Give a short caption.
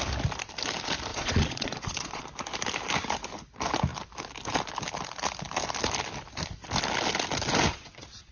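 Clear plastic bags crinkling and rustling as bagged toy parts are handled, in irregular bursts with brief pauses, and a few light knocks.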